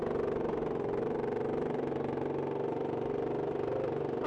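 Honda CRF300L's single-cylinder engine idling steadily just after starting, on its first run with a 550 Performance ECU tune and high-flow airbox lid. It echoes off the concrete of a parking garage.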